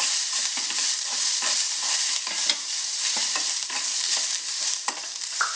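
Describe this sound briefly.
Sliced onions and green chilli sizzling in oil in a metal kadai, stirred with a spatula that scrapes and taps against the pan many times. The onions are being sautéed until just softened.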